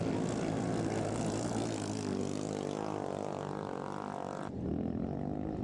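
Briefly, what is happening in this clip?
Racing ketinting longtail boats' 6–7 horsepower engines running at full throttle together, a loud steady drone of several engine notes layered over each other.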